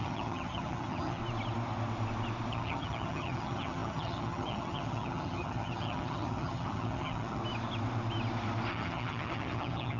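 Garden hose spraying water in a steady hiss that stops about nine and a half seconds in, with young chickens cheeping in short rising calls throughout.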